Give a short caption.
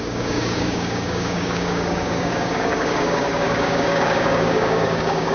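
Helicopter flying close by: its rotor and turbine noise.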